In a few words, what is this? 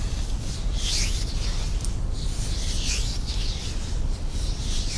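hands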